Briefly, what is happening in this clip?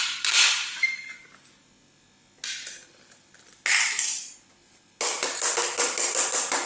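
Hard plastic toys knocked and slid on a tile floor.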